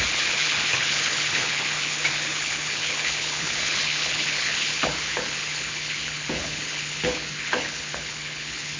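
Diced tomato sizzling as it hits hot oil in a frying pan with onion and jalapeño, a steady frying hiss that is loudest right at the start and eases slightly. A wooden spoon stirs and knocks against the pan several times in the second half.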